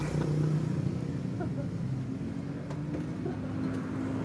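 Motorbike engines in passing road traffic: a steady hum that shifts in pitch, with a few faint clicks of utensils.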